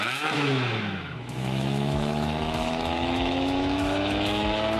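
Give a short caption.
BMW M5's 5.0-litre V10 on a chassis dyno: two quick revs up and down.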